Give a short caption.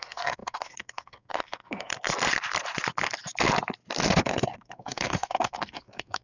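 Crinkling and crackling of a trading-card pack wrapper being torn open, with the cards handled.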